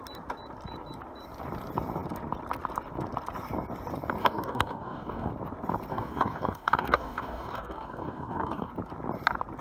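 YT Capra mountain bike riding fast down a dirt trail: knobby tyres rumbling over the ground with the chain and frame rattling and clicking over bumps. It gets louder about one and a half seconds in.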